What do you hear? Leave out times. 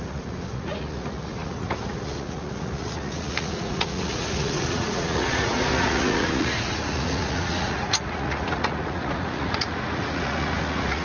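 Roadside street ambience: traffic running past.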